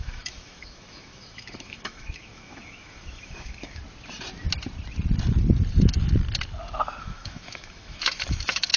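Loose soil being packed down by hand and scraped in a trench while backfilling over a repaired clay drain tile: faint crumbling at first, a louder low rustle of dirt a little past halfway, then a flurry of short crackles near the end.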